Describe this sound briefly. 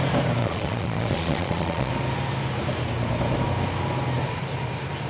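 Onboard sound of a 2012 NABI 40-SFW transit bus under way.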